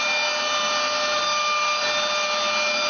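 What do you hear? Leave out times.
A woodworking power machine running steadily, a whine held on several pitches over an even hiss, with the sound of wood being worked.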